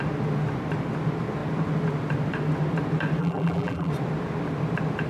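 Kitchen knife tapping on a cutting board in light, irregular strokes as garlic is cut into a fine brunoise, over a steady low hum.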